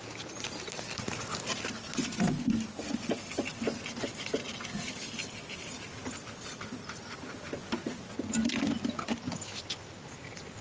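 Rabbit nibbling fresh green leaves: faint, irregular crisp chewing clicks and leaf rustles, with a louder burst of rustling about two-thirds of the way in.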